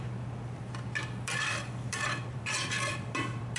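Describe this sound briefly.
Metal spatulas stirring and scraping dak-galbi (spicy stir-fried chicken) on a large griddle pan.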